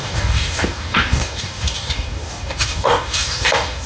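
Knife scraping the outer layer of scales off a crocodile's hide, a few short, sharp scrapes spaced out by quieter rubbing.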